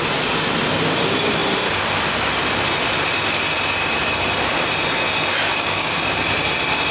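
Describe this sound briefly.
Steady mechanical noise of a ceiling-fan stator coil-winding machine running.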